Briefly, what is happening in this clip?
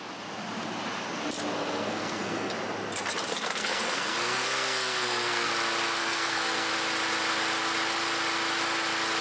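A gas push mower's engine starts readily, speeds up to a steady run and winds down as it is shut off.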